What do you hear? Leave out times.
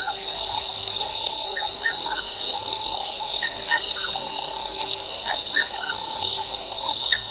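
Steady, shrill chorus of crickets and other insects.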